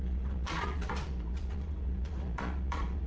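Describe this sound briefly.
Screwdriver tip scraping and picking old weather strip out of the steel window channel of a 1985 Chevy C10 door, giving irregular clicks and scrapes of metal on metal over a steady low hum.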